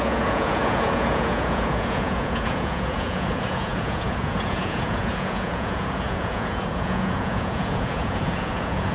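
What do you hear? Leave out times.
Norfolk Southern freight train rolling past: a steady rumble of covered hoppers and boxcars, with scattered clicks of wheels over the rails.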